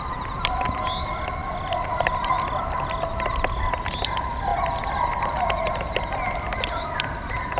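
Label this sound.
hound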